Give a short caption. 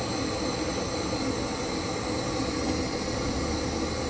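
Gas brazing torch flame hissing steadily as a refrigerator capillary-tube joint is brazed.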